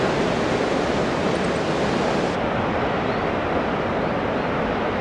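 Rough sea surf breaking, a steady wash of wave noise. The highest hiss drops away a little over two and a half seconds in.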